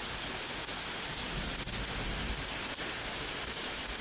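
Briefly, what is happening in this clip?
Steady heavy rain falling on a lawn and trees, with scattered sharp ticks of drops striking close by.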